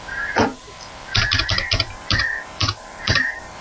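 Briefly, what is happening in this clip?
Computer keyboard keystrokes while editing text: a few separate key presses.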